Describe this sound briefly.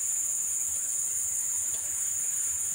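Steady high-pitched insect drone.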